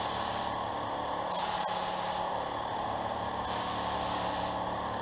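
Pro-Tek 4000 HVLP gravity-feed spray gun laying down clear coat at 28 PSI, its air-and-paint hiss starting and stopping with each pass. The hiss comes three times, each burst about a second long, over a steady lower rushing noise.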